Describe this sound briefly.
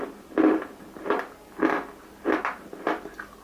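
Close-miked biting and chewing of water-soaked, fully roasted edible clay (nakumatt): a run of sharp, crackly crunches in irregular clusters.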